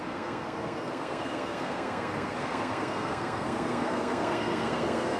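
Steady rumble of the cruise ferry M/S Amorella's machinery and ventilation heard on its open deck, growing slowly louder.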